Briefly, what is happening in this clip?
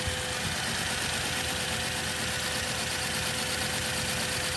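Three-cylinder LEGO vacuum engine running steadily on vacuum-cleaner suction: a fast, even clatter of plastic pistons, crankshafts and gears, over the constant hum of the vacuum cleaner driving it.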